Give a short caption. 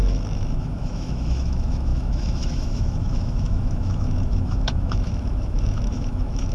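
Steady low rumble of a car heard from inside the cabin, with a few faint sharp clicks scattered through it.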